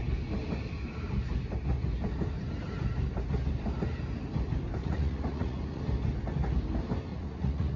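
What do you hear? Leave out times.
Electric commuter train departing and accelerating past.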